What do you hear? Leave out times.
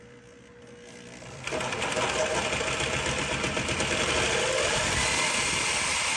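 Reciprocating saw cutting through the steel of a truck frame, run in three bursts.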